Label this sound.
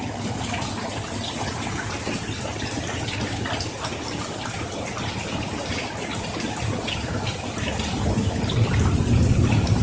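rain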